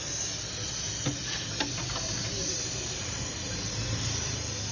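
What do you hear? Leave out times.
Hand-held gas brazing torch hissing steadily as its flame heats a refrigerator compressor's copper pipe joint to melt the silver brazing.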